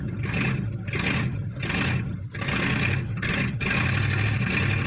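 1970 Chevy Impala's 350 V8 running and being revved in repeated surges as the car tries to pull forward, hung up on a snow berm and not moving.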